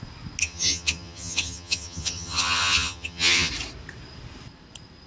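A person calling a cat with a string of sharp mouth clicks, about two a second, and two short hissed "psst" sounds near the middle.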